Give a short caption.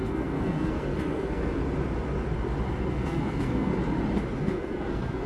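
Russian Railways passenger coaches rolling past at speed: a steady rumble of wheels on rail.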